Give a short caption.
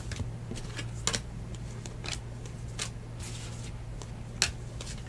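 2019 Bowman Baseball trading cards flipped through by hand, one card slid off the stack after another, giving soft, irregular clicks and rustles. A steady low hum runs underneath.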